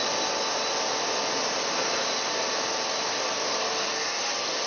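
Steady rush of air with a few faint steady tones in it, clearing metal filings and chips out of a Ford 460 cylinder head's port after its valve seat has been cut.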